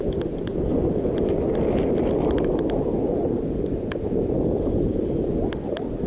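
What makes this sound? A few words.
snow sliding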